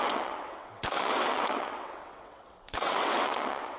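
Semi-automatic .380 VZ 61 Skorpion firing single shots, two about two seconds apart, each followed by a long echo that fades over a second or more. It opens on the fading echo of a shot fired just before, and a faint sharp tick follows each shot about half a second later.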